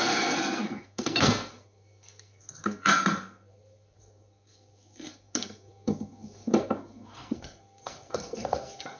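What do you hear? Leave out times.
Kitchen food processor's motor blending cooked carrot and other ingredients into a purée.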